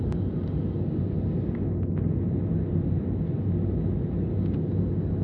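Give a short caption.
Steady low rumble inside the cabin of a jet airliner as it taxis, engines running at low power, with no rise in thrust.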